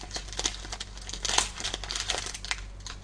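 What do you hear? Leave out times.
Foil wrapper of a Panini Select trading-card pack crinkling and tearing as it is ripped open by hand.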